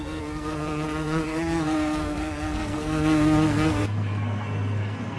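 A flying insect buzzing close by: a steady drone that wavers slightly in pitch and stops abruptly about three and a half seconds in, after which a low steady hum is left.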